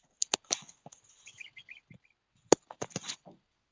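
A scattering of sharp clicks and knocks picked up by an open microphone, the loudest near the end, with a short run of faint high chirps in the middle.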